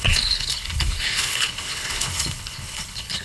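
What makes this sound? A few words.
knock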